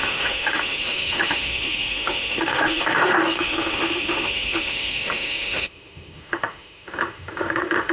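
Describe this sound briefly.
Night insects trilling steadily.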